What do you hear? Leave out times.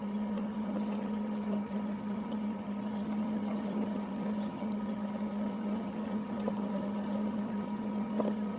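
A steady low hum, with a few faint clicks scattered over it from a small hex screwdriver turning screws into the resin vat's metal frame.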